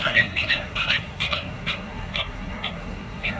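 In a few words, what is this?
puppy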